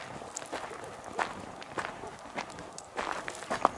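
Footsteps crunching on the gravel and loose stones of a dry creek bed, a step every half second or so.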